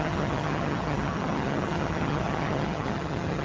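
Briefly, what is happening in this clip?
Outdoor city street noise.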